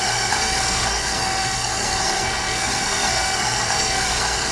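Electric mixer motor running steadily at an even pitch, beating gingerbread dough of shortening, sugar, molasses and eggs.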